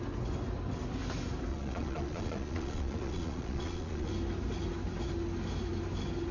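A grain dockage tester running, shaking a wheat sample through its stack of sieves to separate out the foreign matter: a steady mechanical hum and rattle, with a few sharp clicks about one and a half seconds in.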